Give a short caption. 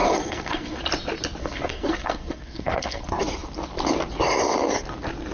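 A person eating soft steamed buns close to the microphone: bites and chewing, heard as many short, irregular mouth sounds.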